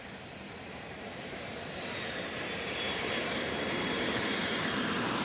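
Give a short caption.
Low-flying jet airliner with rear-mounted engines passing overhead.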